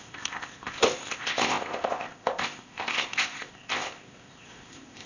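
Chinese Shar Pei chewing a crunchy snack: a run of irregular crunches for about four seconds, then quieter.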